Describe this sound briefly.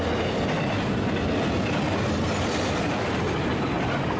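Double-stack intermodal well cars of a freight train rolling past at speed: a loud, steady rumble of steel wheels on rail with clickety-clack.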